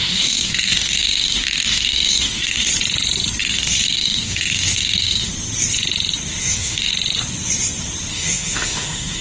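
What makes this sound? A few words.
frog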